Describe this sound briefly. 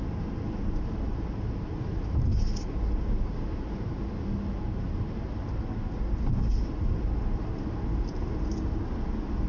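Steady low rumble of car engine and tyre noise heard from inside the cabin of a car moving at highway speed.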